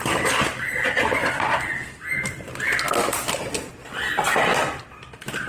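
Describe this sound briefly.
Cardboard box and inner packaging rustling, scraping and knocking as a smart display is pulled out of its box.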